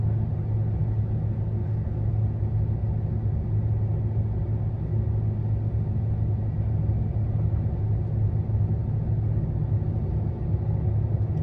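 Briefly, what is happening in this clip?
Cabin noise of an Airbus A350 with Rolls-Royce Trent XWB engines landing: a steady engine and airflow drone on short final.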